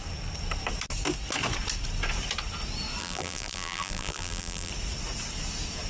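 Clicks, knocks and light rattles from hands handling a car's plastic dashboard trim and wiring connectors, bunched about a half to one and a half seconds in with more scattered clicks after, over a steady low hum.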